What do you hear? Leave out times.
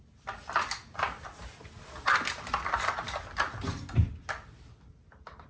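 Plastic Dog Brick puzzle feeder clattering on a tile floor as a puppy noses at its sliding blocks and bone-shaped lids for kibble: irregular clicks and knocks in several bursts.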